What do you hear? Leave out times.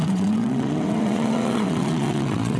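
Demolition derby trucks' engines running hard under a steady rumble.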